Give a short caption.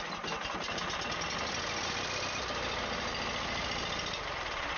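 Kohler KT17 twin-cylinder engine of a garden tractor running on a freshly fitted replacement carburetor, firing in a rapid even pulse.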